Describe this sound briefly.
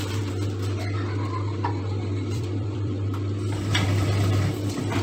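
Beef mince with onion and chili simmering in a covered frying pan on an electric stove, sizzling steadily under the lid. A constant low hum runs underneath, and a few sharp clicks come through.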